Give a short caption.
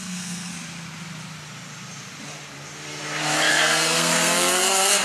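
Peugeot 106 rally car's engine at full throttle as the car comes past close, first a quieter steady drone.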